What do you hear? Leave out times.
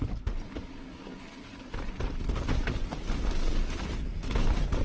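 Electric mountain bike descending a dirt singletrack: tyre roar on the dirt with constant irregular rattling and clattering of the frame and drivetrain over roots and rocks, and a low rumble of wind on the microphone.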